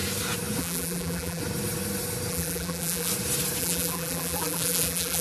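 Steady mechanical hum with a constant thin whine, like a machine running.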